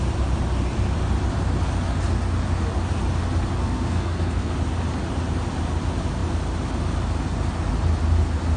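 Floodwater rushing and splashing around a vehicle wading through a flooded street, over a steady deep rumble that grows a little stronger near the end.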